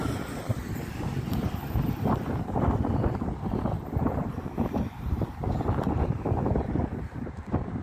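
Wind buffeting the microphone outdoors: an uneven, gusty low rumble that rises and falls throughout.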